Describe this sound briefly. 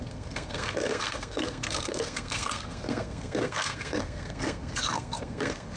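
Hard ice being bitten and chewed close to the microphone.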